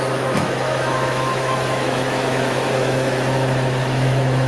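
Petrol station fuel dispenser pumping fuel into a car: a steady hum from the pump with the hiss of fuel flowing through the nozzle.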